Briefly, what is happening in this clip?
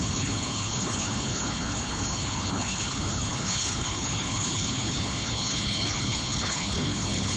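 Steady drone of a moored livestock carrier ship's onboard machinery: a low hum with a faint high whine over it, unchanging throughout.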